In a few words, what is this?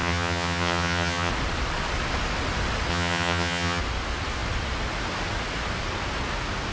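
thunderstorm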